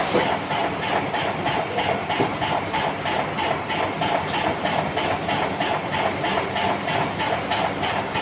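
Whiteboard duster rubbing back and forth across the board in quick, even strokes.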